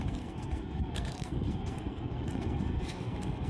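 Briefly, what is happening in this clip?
Paper being handled, rustling and crackling as hands fold and crease a paper box, with scattered sharp clicks and taps over a steady low rumble.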